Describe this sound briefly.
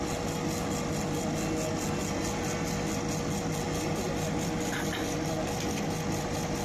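CO2 laser engraver running while it engraves a wooden keychain tag.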